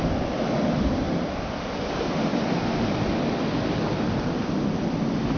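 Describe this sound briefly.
Ocean surf washing in around a person wading in shallow water, a steady rush of breaking waves with wind rumbling on the action camera's microphone.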